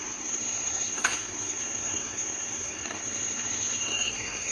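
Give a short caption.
Steady high-pitched drone of crickets or other insects.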